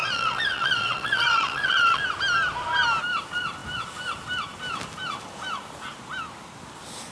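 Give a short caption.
A flock of birds calling.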